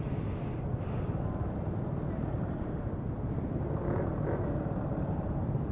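Motorcycle engine running as the bike moves off and rolls slowly at low speed, a steady low rumble close to the microphone.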